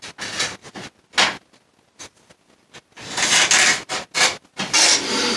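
Short, scattered scrapes and a sharp knock from a torpedo level and pencil being worked along a wooden straight edge to mark a level line, with a denser run of scraping from about three seconds in.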